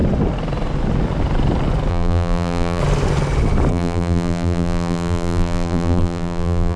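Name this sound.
motorcycle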